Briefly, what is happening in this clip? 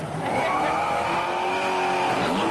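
Cars and trucks accelerating away one after another, their engines revving up and dropping in pitch through gear changes.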